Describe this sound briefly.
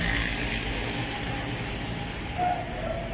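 A motor vehicle going by.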